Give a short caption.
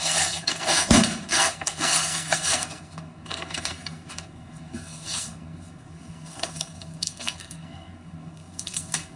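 Paper label tearing off a refrigerated crescent roll dough can.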